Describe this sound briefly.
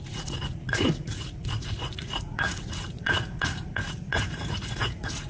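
Stone pestle grinding and crushing a wet spice paste of shallots, garlic, palm sugar and coriander seed in a stone mortar (Indonesian cobek and ulekan): a continuous run of quick gritty scrapes and knocks of stone on stone, with sharper clacks now and then.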